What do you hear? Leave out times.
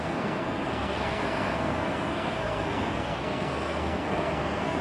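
Boeing 777's twin jet engines running at low taxi power: a steady rushing noise with a faint steady whine.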